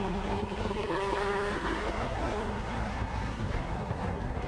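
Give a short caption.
Spec Miata race car's four-cylinder engine at full throttle, heard from inside the cabin.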